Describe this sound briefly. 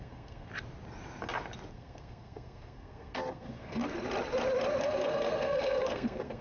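Electric domestic sewing machine stitching a seam. After a couple of faint clicks.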